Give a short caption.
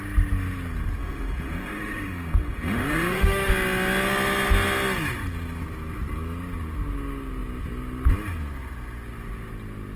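Yamaha Nytro X-Ride snowmobile's four-stroke three-cylinder engine revving up and easing off over and over as it ploughs through deep powder snow, over a rushing noise and occasional sharp knocks.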